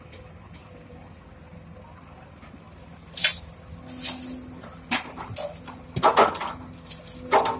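Sumitomo SH210 hydraulic excavator's diesel engine running steadily, then from about three seconds in its bucket dumps soil and clods into a steel dump-truck bed, making a series of loud crashes and pouring thuds.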